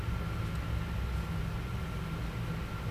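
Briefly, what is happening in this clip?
Cabin noise of a Boeing 777-200ER taxiing, heard from a window seat over the wing. A steady low rumble of the Rolls-Royce Trent engines at taxi power and the rolling gear, with a steady high whine over it.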